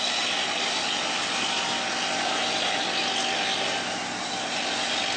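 Crab boat's marine diesel engines running at the dock: a steady drone with a low hum.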